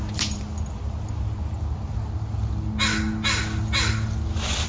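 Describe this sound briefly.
A bird calling outdoors.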